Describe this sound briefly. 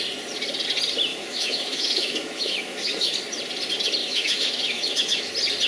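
Ducklings peeping constantly, many short high chirps overlapping without a break.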